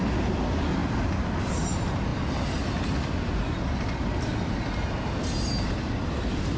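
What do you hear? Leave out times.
Norfolk Southern double-stack intermodal freight train rolling past at speed: a steady loud rumble of steel wheels on rail.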